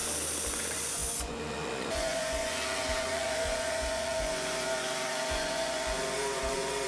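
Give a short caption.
Small handheld electric power tool cutting: a steady buzzing whine whose pitch sags a little under load.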